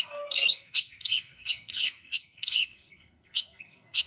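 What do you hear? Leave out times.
Long-tailed shrike (cendet) singing in long, fast runs of sharp, high chirps, broken by a few short pauses.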